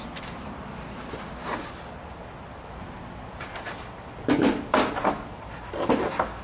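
Styrofoam cooler being handled on a workbench: a quick cluster of knocks and thumps about halfway through as it is lifted and set down on a board, and a few lighter knocks a second later. A steady high-pitched hiss runs underneath.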